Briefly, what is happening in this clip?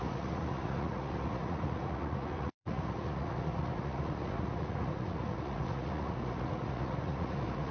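Steady low drone of a ship's engine.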